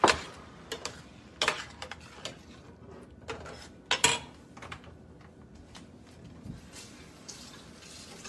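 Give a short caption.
Long metal spoon knocking and scraping against a stainless-steel skillet while stirring potatoes in thin spiced buttermilk, with scattered sharp clinks.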